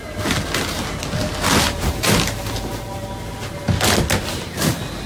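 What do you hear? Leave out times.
Fabric and plastic rustling as silk dresses are handled and laid on a pile: a series of short crackly bursts.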